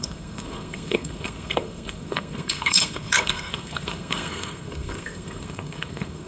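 Soft chewing of a bite of shortbread pie topped with strawberry jelly: small scattered wet mouth clicks, with a couple of sharper clicks about two and a half seconds in.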